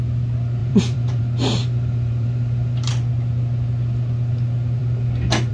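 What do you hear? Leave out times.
A dog nudging a plastic Puppod treat-dispensing toy.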